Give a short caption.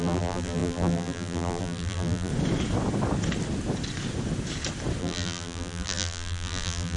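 Wind buffeting the microphone as a steady low rumble.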